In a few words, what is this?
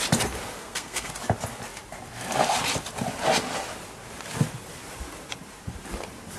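cat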